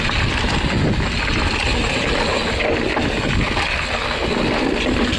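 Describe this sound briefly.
Mountain bike rolling down a rough dirt and rock trail: wind rumbling on the microphone and tyres running over dirt and stones, with frequent clicks and knocks as the bike rattles over bumps.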